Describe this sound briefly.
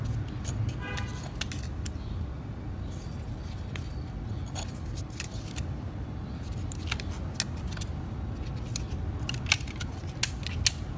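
Scattered light clicks and clinks of small hard objects being handled, over a low steady hum.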